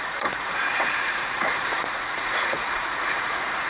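A few short, sharp clicks and taps of metal fishing pliers and lure hardware as a hook is worked out of a catfish's mouth in a landing net. The loudest click comes about half a second in, and fainter ones follow at irregular intervals over a quiet hiss.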